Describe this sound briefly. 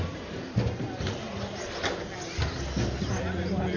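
Racing RC stock trucks in a large indoor hall: irregular sharp knocks and clacks as the trucks land and hit the track, over indistinct voices and hum echoing in the room.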